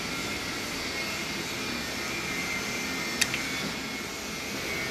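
Steady workshop background noise, with one sharp click about three and a half seconds in as small pliers pull a wire free of an old multi-pin connector from a Leopard tank's wiring loom.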